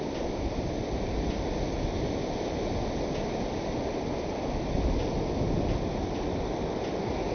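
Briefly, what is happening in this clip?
Water pouring over a concrete dam spillway: a steady, unbroken rush of falling water.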